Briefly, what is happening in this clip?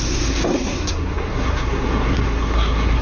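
MAN Lion's City 12C city bus running.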